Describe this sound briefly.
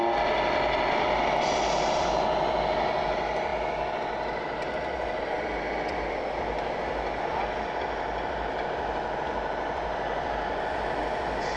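RC scale truck sound modules: a diesel engine note running steadily.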